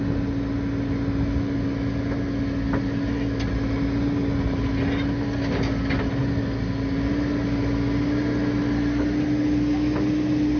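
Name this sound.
tractor engine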